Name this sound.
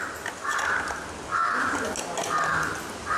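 crow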